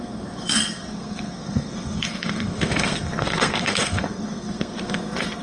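Kitchen utensils and dishware handled on a counter: one sharp knock about half a second in, then a run of light clinks and taps from about two to four seconds in, over a faint steady hum.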